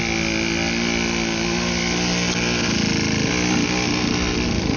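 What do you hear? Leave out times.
KTM 50 mini dirt bike's small single-cylinder two-stroke engine running as it is ridden at low speed.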